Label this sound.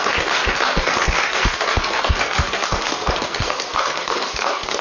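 audience applause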